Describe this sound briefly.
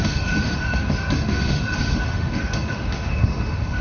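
Freight cars of a slow manifest train rolling past: a steady rumble of wheels on rail with clickety-clack.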